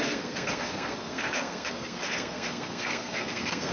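Marker pen writing on a paper flip chart: faint, short scratching strokes.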